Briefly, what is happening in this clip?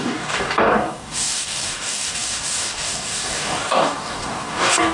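Pine boards being distressed.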